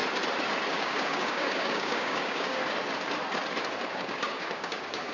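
Crowd applauding in a large hall, a dense steady patter that begins to fade near the end.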